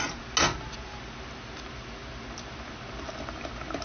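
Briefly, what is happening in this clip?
Slotted metal spatula scraping and knocking against a stainless steel saucepan while stirring a thick sauce.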